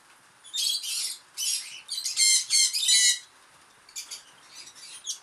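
Violet masked lovebird giving a rapid series of high-pitched, harsh chirps and squawks while held in the hand and having its chest feathers plucked. The calls are loudest in the first half and come fainter and more scattered near the end.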